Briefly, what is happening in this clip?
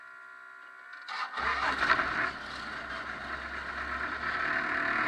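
Formula 2000 race car's engine being started.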